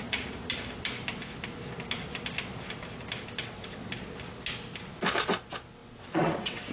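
Light metallic clicks and taps of a hand tool fastening a wire's ground terminal under a bolt on the gearbox top cover. The clicks come singly and irregularly, with a louder flurry about five seconds in and a sharp knock about a second later.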